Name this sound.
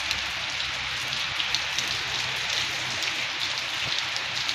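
rain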